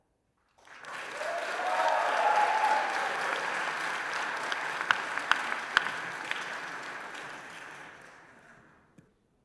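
Audience applauding: the clapping starts about half a second in, swells quickly, then slowly fades away before the end, with a few single loud claps standing out in the middle.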